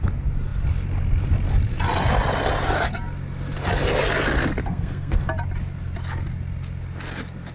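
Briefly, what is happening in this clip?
Masonry tools scraping wet mortar along a row of concrete foundation blocks.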